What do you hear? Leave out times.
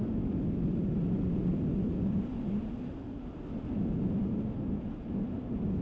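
Wind buffeting the camera microphone in the airflow of paragliding flight.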